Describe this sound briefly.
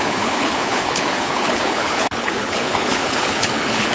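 Running water of a stream, a steady rushing.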